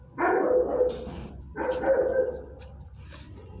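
A dog barking twice, two drawn-out calls about a second and a half apart, each starting sharply and falling in pitch.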